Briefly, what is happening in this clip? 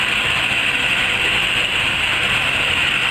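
Laser fabric-cutting machine running.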